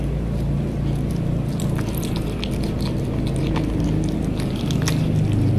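Cat eating raw chicken breast from a plate: irregular chewing clicks and smacks, coming more often after the first couple of seconds, over a steady low hum.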